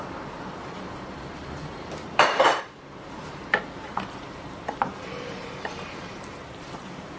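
Wooden spoon stirring chopped tomatoes and peppers in a stainless steel pot. There is one loud clatter lasting about half a second, about two seconds in, then several light knocks against the pot.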